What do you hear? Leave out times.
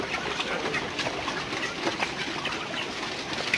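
A flock of young layer-breeder chickens eating at round hanging feeders: many small clicks of beaks pecking feed in the feeder pans, with scattered calls from the birds.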